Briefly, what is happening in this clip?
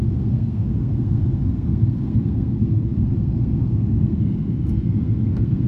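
Steady low rumble inside the cabin of a Boeing 777-300ER climbing after takeoff: its GE90-115B engines and the airflow over the fuselage, heard from a window seat beside the wing.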